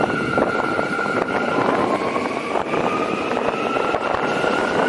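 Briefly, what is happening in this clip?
New York City subway train pulling away from a standstill and accelerating, its traction motors whining in steady tones.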